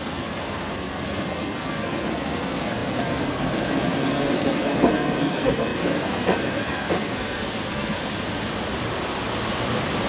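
Two-axle Gotha T2-62 tram running on metre-gauge track, a steady rumble of wheels and running gear. Midway, as it passes close, the wheels clack sharply about four times over rail joints.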